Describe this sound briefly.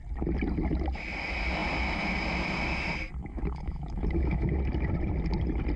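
Scuba regulator breathing underwater: hissing inhalations alternate with bursts of bubbling exhaled air.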